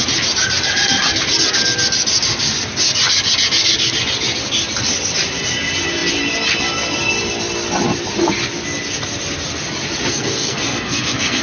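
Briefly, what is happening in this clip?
Hand sanding of a painted motorcycle fuel tank with 240-grit sandpaper: fast back-and-forth rubbing strokes, with brief pauses. The paint is being scuffed and cleaned ahead of a repaint.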